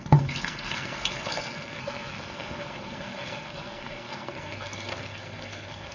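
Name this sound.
pouring water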